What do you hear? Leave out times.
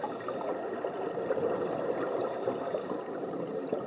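Underwater sound of scuba divers breathing through their regulators: a steady rushing and gurgling of exhaust bubbles that swells and fades with each breath, with a few sharp clicks.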